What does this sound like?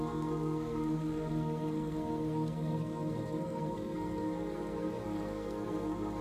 Soundscapes > Other
Meditative Ethno Spa (After Hours Loopable Edit)
Same sound, no effects processing. Just downsampled and made loopable, enjoy!
Calming, Loopable, Nature, Rain, Relaxing, Soothing, Vocal, Water